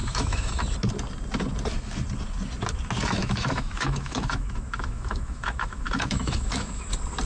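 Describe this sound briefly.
Irregular light clicks and rattles of wiring plugs and cables being handled and pushed through a car's opened centre dash, with plastic parts knocking now and then.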